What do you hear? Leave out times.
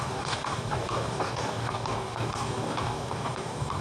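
Hoofbeats of two Connemara ponies walking on a paved road.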